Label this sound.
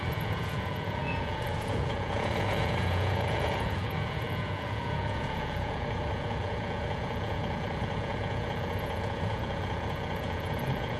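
bus engine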